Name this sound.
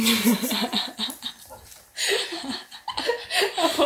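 laughter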